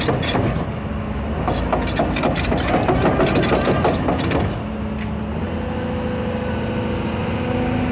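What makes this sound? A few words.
excavator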